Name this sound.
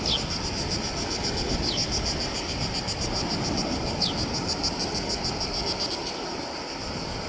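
insect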